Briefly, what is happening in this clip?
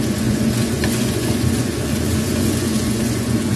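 Diced ham and onion sizzling in hot oil in a nonstick wok, stirred with a wooden spatula that ticks against the pan now and then.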